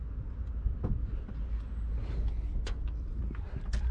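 A car door's latch and handle being worked, a few short sharp clicks about a second in, near three seconds and at the end, over a steady low rumble.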